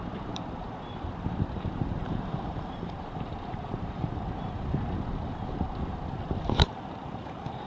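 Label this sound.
traffic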